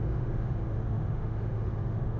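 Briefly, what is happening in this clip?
Mitsubishi Lancer Evolution IV's turbocharged 4G63 four-cylinder running at a steady highway cruise, heard from inside the cabin as a continuous low engine drone mixed with tyre and road noise.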